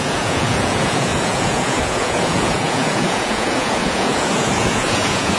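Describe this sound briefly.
Muddy floodwater rushing in a torrent over a road: a steady, unbroken rush of water.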